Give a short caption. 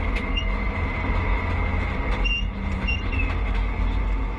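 Rally car driven hard on a stage, heard from inside its stripped cabin: the engine note climbs in several long pulls, over a heavy low rumble of road and tyres.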